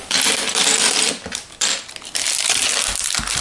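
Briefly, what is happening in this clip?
A plastic parts bag of Lego pieces crinkling as it is handled and emptied, with loose plastic Lego bricks clattering and clicking as they spill onto the table and are sorted through, in irregular bursts.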